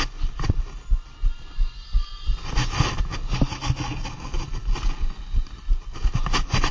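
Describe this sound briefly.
Wind buffeting and irregular knocks and thumps on a camera mounted on a tuba, as the player moves quickly across the field.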